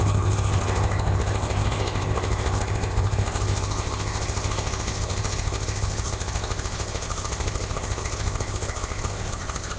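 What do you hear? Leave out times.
The engine of a small belt-driven tractor is running steadily as the tractor drives along a road. It makes a fast, even chugging.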